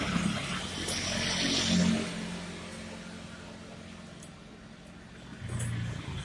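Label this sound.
motor vehicle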